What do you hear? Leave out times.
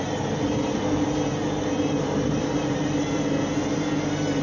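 Candy front-loading washing machine spinning a load of bathrobes: a steady motor whir with a low hum.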